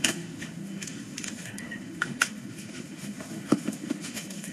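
Scattered small clicks and taps from handling makeup items and rummaging in a handbag, over a steady low background hum.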